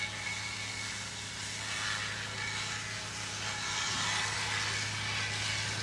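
A concrete mixer lorry's engine running steadily, a little louder from about four seconds in.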